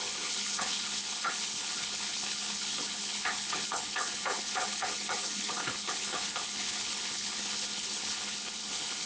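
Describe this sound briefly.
Finely chopped onions sizzling steadily in vegetable oil in a nonstick pan as they fry toward brown, stirred with a wooden spoon that clicks and scrapes against the pan now and then.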